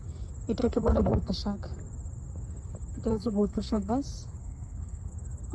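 Steady high-pitched insect trill, like crickets, under two brief stretches of a person's voice, with a couple of knocks about half a second in.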